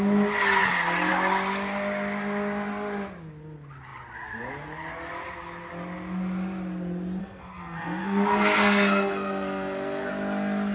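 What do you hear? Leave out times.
A car engine revving hard and easing off over and over, its pitch swinging up and down, with tyres squealing as the car is slid around a gymkhana course.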